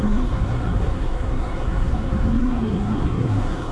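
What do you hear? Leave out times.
Retro-style tram running, heard from inside behind the driver's cab.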